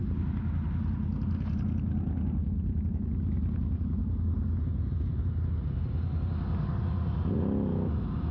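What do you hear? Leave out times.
ATV engine running steadily under way.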